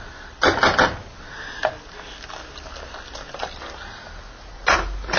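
Kitchenware clinking as hot water is handled at the stove: a quick run of clinks about half a second in, another single clink a little later, and one more sharp clink near the end, over a faint low hum.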